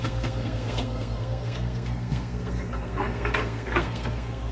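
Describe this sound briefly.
Excavator diesel engine running steadily with a low, pulsing hum, with occasional short knocks and clanks from the machine.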